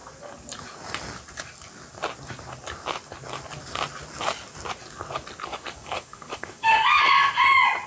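Close-up eating sounds: soft chewing and wet mouth clicks of someone eating rice and curry. Near the end comes a much louder high-pitched call in two parts, lasting about a second and a half.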